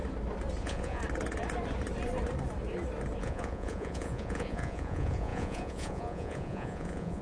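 Passengers' voices in the carriage, not clear words, over the steady low rumble of a rubber-tyred Yurikamome automated train running on its guideway.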